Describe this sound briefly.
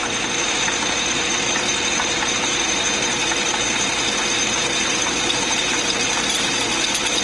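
Small metal lathe running steadily with a high whine while parting off a brass part.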